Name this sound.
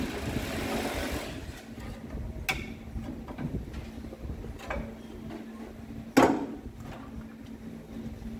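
drill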